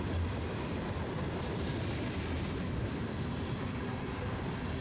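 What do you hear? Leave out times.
A freight train rolling past on the track: the steady rumble and rattle of steel wheels on rail, with some wheel squeal.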